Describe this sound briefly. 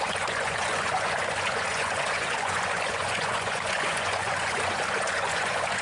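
Running water babbling steadily, a dense run of small trickles and splashes.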